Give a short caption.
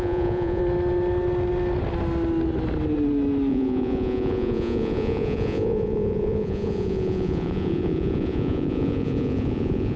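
600cc race motorcycle engine heard onboard, revving up as the bike accelerates, holding high revs at speed.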